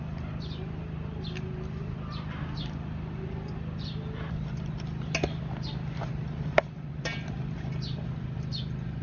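Shredded vegetables being tossed by hand and with a wooden spoon in a stainless steel bowl, with two sharp knocks of the spoon against the bowl about five and a half and seven seconds in. Short bird chirps come now and then over a steady low hum.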